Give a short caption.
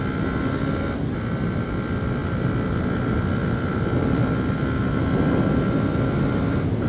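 Yamaha WR125X single-cylinder four-stroke supermoto running under way and gathering speed.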